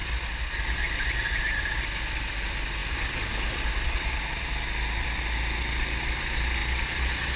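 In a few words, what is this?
kart engine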